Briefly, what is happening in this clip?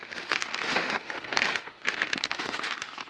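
Plastic greenhouse sheeting crinkling and crackling as it is moved.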